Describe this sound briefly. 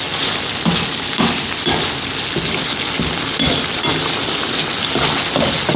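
Lamb liver adobo sizzling in its sauce in a pan as a spatula stirs it.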